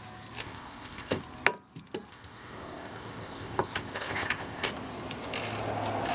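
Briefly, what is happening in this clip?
Small metal parts clinking and rattling as a torx seat bolt, its washer and a socket are handled and fitted at the seat mount. A scatter of sharp clicks.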